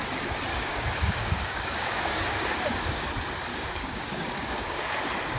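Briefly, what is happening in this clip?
Steady wash of sea surf on a rocky shore.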